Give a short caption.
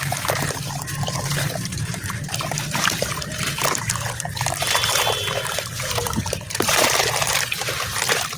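Hands squeezing and crumbling wet sandy clay in a tub of water: water sloshing, splashing and trickling, with many small gritty crackles as the clay breaks apart.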